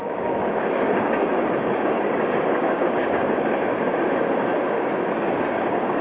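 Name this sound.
freight train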